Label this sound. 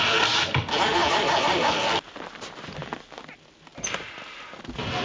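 cordless drill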